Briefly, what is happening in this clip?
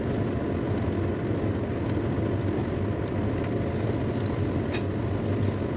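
Atchara pickling liquid (vinegar with shredded green papaya and carrot) simmering in a wok over a gas burner: a steady rushing noise with scattered small pops and crackles.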